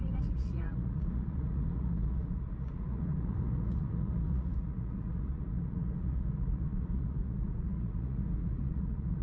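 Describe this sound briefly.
Steady road and tyre rumble heard inside the cabin of a Hyundai Kona Hybrid cruising on an expressway, a low, even drone with little change.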